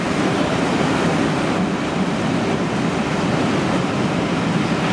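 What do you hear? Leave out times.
Bulleid Battle of Britain class steam locomotive 34052 Lord Dowding and its train rolling slowly past, a steady rumble of wheels on rail with hiss.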